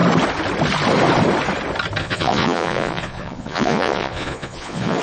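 Water rushing and splashing along the hull of a sailboat under way, with wind, coming in uneven surges and fading out near the end.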